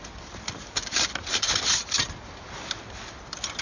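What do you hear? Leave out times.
Handling sounds from a small folding metal twig stove being set up and loaded: irregular clinks and clatters of its metal panels, with scraping, rustling and light knocks of sticks and tinder between quiet gaps.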